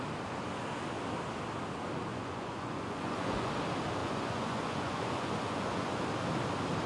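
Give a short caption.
Heavy ocean surf breaking and washing over a rock shelf.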